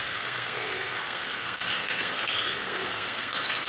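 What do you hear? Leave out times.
Steel spoon clinking and scraping against a small steel bowl while scooping out sauce.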